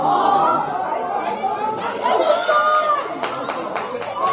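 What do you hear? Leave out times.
Many voices shouting and calling over one another on a rugby pitch during open play.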